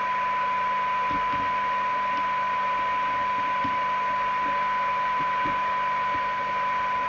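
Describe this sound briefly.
Rotel RVC240 FM CB radio receiving a signal-generator test signal: a steady test tone with hiss behind it, the recovered audio as its receive coils are tuned.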